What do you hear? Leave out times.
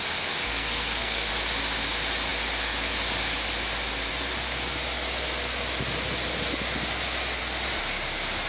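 Pressure washer spraying a wet paved floor: a steady, even hiss of the high-pressure water jet.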